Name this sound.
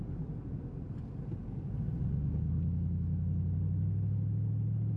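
truck interior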